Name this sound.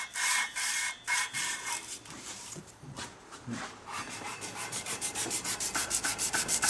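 hand abrasive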